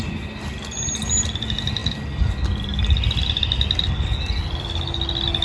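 Small animals calling: a short, slightly rising high trill repeated about once a second, over a low rumble.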